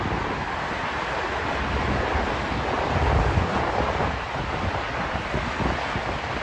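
Wind buffeting the microphone in gusts over a steady rushing noise, with the strongest gust about three seconds in.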